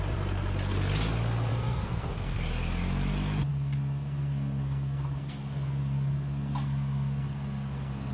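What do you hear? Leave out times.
Engine of a farm machine running steadily while pushing feed up to the cows along the feed alley.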